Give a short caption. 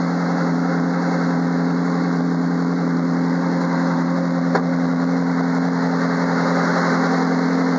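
Ferrari 458 Challenge's 4.5-litre V8 idling steadily, heard from inside the stripped race cockpit.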